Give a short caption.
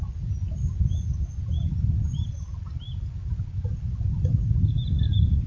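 Wind rumbling on the microphone, with small birds chirping repeatedly in the background.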